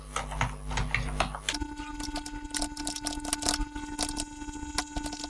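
Computer keyboard typing: key clicks in quick, irregular runs as a line of text is entered.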